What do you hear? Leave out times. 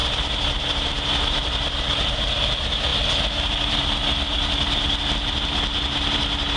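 Norfolk Southern diesel locomotive idling steadily: a low drone with a steady hum, under a continuous high-pitched whine.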